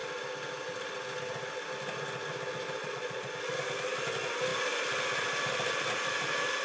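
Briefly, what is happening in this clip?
Electric hand mixer running steadily, its beaters whisking egg yolks and sugar in a glass bowl.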